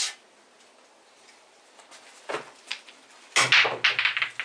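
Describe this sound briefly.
Pool break shot.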